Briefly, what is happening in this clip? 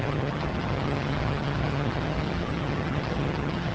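Microlight aircraft in flight: a loud, steady rush of wind and engine noise, with no change in pitch or level.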